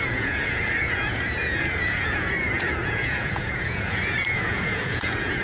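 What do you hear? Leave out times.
A large flock of waterfowl honking continuously in a dense chorus of many overlapping calls.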